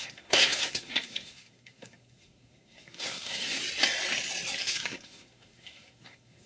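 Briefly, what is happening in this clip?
Sharpening stone on the guide rod of a Sytools K09 knife sharpener stroked back and forth along a clamped knife blade.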